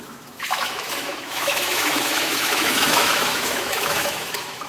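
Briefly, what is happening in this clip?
Water splashing and running over a border collie's soaked coat during a bath, with hands squeezing and rubbing the wet fur.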